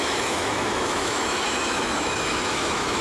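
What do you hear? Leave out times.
Airbus A320-214's CFM56 turbofan engines at takeoff thrust as the jet accelerates down the runway.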